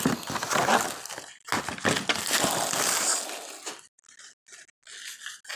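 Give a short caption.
Brown paper mailer rustling and crinkling as a Blu-ray case in its slipcover is slid out of it.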